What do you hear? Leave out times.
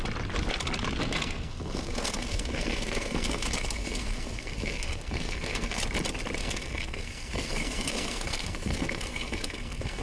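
Mountain bike riding over a rough trail: tyres on stones and the bike rattling, dense knocks and clicks over a steady low rumble.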